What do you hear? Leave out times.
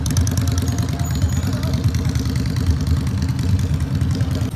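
Cruiser motorcycle being push-started (bump-started) because it will not start on its own: the engine is turned over by the push and chugs in a fast even rhythm.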